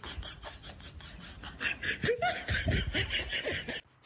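A person laughing: quick breathy pulses at first, then loud, rhythmic laughter for about two seconds that cuts off suddenly near the end.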